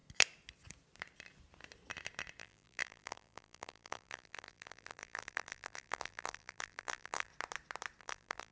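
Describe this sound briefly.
Long fingernails tapping and scratching on the lid of a small metal Vaseline Lip Therapy tin, held close to the microphone.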